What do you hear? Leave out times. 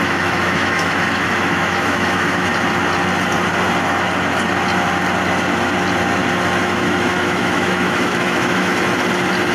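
New Holland tractor engine running under steady load while its PTO-driven self-loading forage wagon picks up cut grass. The sound is a continuous, even mechanical drone with a few held tones.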